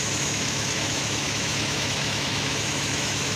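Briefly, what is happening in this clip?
Band sawmill running steadily while its blade cuts lengthwise through a large albasia log on the carriage: a dense, continuous machine noise over a steady low hum.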